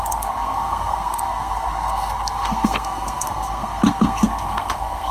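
Small metallic clicks and taps of tweezers and tiny lock pins being handled. About four seconds in come three sharper knocks as the brass lock body is picked up.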